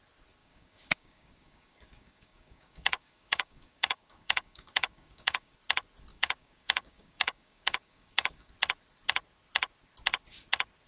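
Computer keyboard typing: separate keystrokes at a slow, even pace of about two a second, with a single sharper click about a second in.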